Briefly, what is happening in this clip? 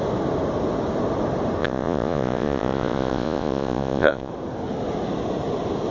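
Ocean surf washing up a sandy beach: a steady rush of waves and foamy backwash over wet sand.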